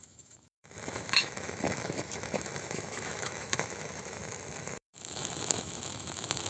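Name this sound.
campfire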